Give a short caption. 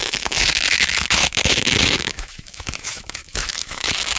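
Velcro hook-and-loop strips being peeled apart close to the microphone.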